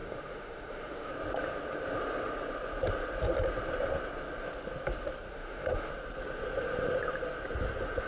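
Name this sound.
boat engine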